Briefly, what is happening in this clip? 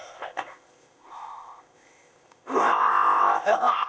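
A person laughing.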